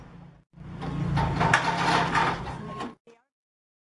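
Metal scaffolding frames being handled on a flatbed truck: a scraping, clattering run with sharp knocks and a brief ringing tone. It starts just under a second in and cuts off abruptly about three seconds in.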